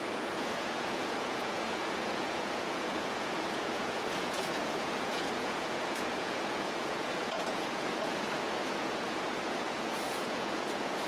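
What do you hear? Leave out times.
Steady, even rushing noise with a few faint, sharp clicks scattered through it.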